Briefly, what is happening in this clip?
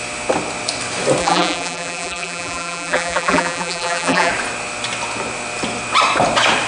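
Scattered light knocks and clicks of a plastic radiator fan shroud being handled and fitted back into place, over a faint steady hum.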